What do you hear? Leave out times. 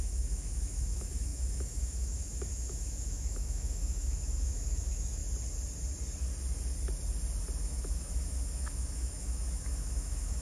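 Insects chirring steadily in a high band, swelling a little now and then, over a steady low rumble.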